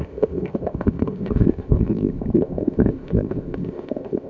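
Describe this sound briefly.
Muffled underwater sound picked up by a submerged camera: low gurgling and bubbling water with many small clicks and pops scattered through it.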